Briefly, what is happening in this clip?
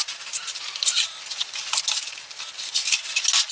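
Folded paper of a multicoloured modular origami model crinkling and rustling as it is worked by hand, with frequent small crackles and sharp clicks from the paper.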